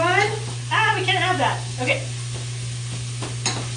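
Food frying in oil in a pan, with a few clicks of a utensil stirring and a woman's murmured voice in the first two seconds. A steady low hum runs underneath.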